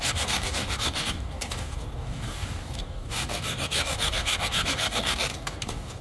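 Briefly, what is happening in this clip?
Hand saw cutting through a wooden branch: two spells of quick, even rasping strokes with a pause between.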